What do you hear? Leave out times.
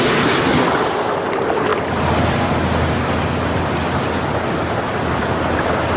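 Wind buffeting the microphone over open sea, with waves washing.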